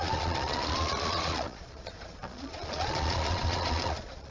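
Electric sewing machine stitching around an appliqué in two short runs, its motor whine rising as it picks up speed and then holding steady over a fast needle rattle. It stops for about a second between the runs while the fabric is turned.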